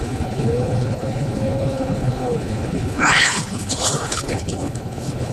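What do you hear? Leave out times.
Cat warning off another cat at food.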